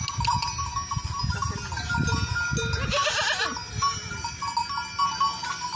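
Goat bleating once, a wavering call about three seconds in, with small bells clinking now and then.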